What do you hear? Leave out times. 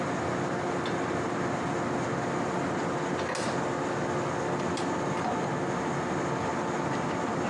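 Steady hum and hiss of a stationary electric train's onboard equipment, with a few sharp metallic clicks and knocks from the coupling gear between two cars as it is worked by hand.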